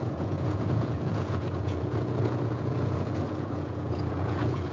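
Fishing boat's engine running at idle: a steady low drone.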